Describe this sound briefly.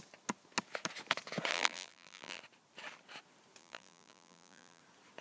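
Close handling noise from a hand feeling a chicken of the woods bracket fungus.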